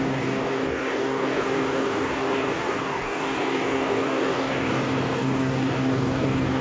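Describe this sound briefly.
Fire-brigade foam generator running: a steady engine-and-pump hum under a loud rush of spraying foam.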